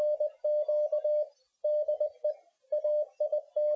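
Morse code: a single steady beep keyed on and off in dots and dashes, sent in several short groups with brief pauses between them.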